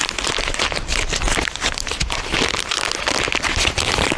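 Small paper seed bag being handled and opened in the hands, crinkling and rustling in a quick, irregular patter.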